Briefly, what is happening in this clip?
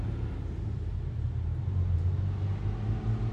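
Road traffic in the rain.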